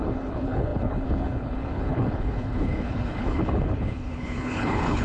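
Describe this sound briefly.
Wind buffeting the microphone and tyre roar while riding a Super73 electric bike.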